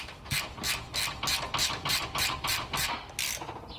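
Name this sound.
ratchet wrench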